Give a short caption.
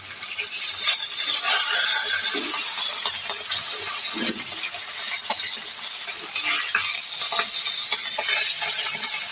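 A fish head frying in hot oil in a blackened iron wok, sizzling steadily, while a metal spatula scrapes and clinks against the pan as it turns the fish.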